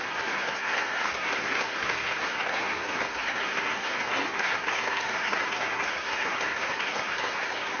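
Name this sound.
crowd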